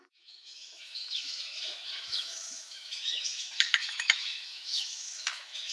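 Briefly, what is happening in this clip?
Small birds chirping in a steady, busy chatter.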